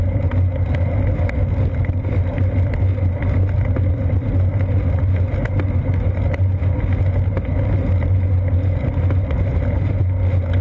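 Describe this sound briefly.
Steady, loud low drone of a moving bicycle's tyre and road vibration, carried through a seat-post-mounted GoPro Hero 2 as the bike rolls along a paved path.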